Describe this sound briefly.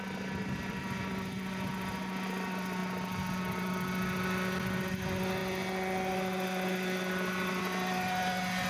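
Zenoah 26 two-stroke petrol engine and rotor of a 1:4 scale radio-controlled Bell 47G model helicopter in flight: a steady, loud buzzing drone.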